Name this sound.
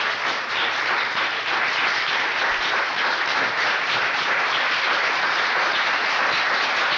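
audience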